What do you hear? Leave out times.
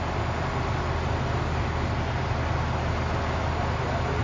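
Steady low rumble of road traffic.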